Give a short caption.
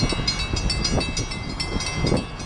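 An approaching EMD F40PH diesel locomotive sounds its horn for a grade crossing.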